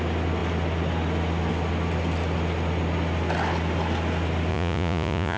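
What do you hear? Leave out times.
A motor running with a steady low hum.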